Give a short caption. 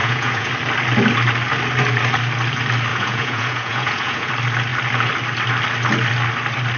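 Chicken pieces deep-frying in hot oil in a wok: a steady sizzling crackle of bubbling oil.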